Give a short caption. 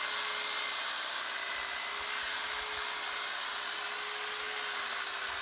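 Corded electric hedge trimmer running continuously as it cuts along the top of a hedge: a steady motor whine that wavers slightly in pitch.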